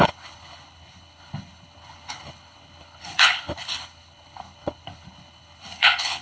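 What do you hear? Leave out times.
Hands handling bananas on a wooden cutting board.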